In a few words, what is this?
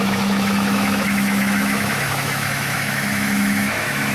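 car engine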